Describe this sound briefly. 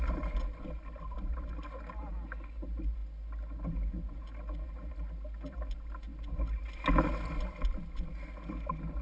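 Water lapping and splashing against a fishing kayak's hull over a steady low rumble.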